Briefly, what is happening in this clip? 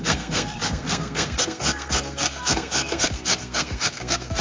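Bottle gourd being grated on a stainless-steel box grater.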